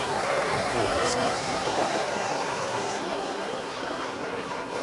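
Hand-held butane torch burning with a steady hiss of flame, played over the cut edges of plywood to char them.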